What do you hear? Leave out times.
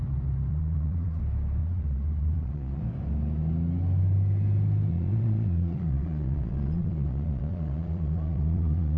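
BMC Condor bus's diesel engine with a blown exhaust, heard inside the bus from the rear seats, pulling and rising in pitch through several gear changes.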